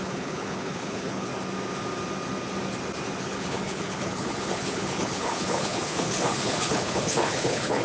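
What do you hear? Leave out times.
Steady electric hum of a stationary Metro suburban train.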